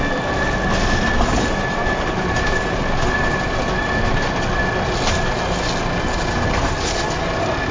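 Inside a Transbus Trident III double-decker bus with a Cummins ISMe diesel and Voith DIWA automatic gearbox, heard near the rear axle: steady loud running noise with a thin steady whine above it and occasional sharp rattles and knocks from the body.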